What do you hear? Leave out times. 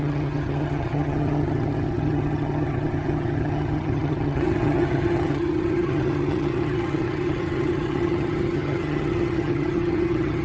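CFMoto CForce 500 ATV's single-cylinder engine running at light, steady throttle as the machine cruises along a dirt trail.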